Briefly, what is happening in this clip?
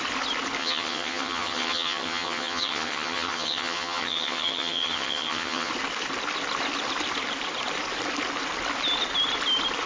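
Steady trickling, running-water sound like a stream.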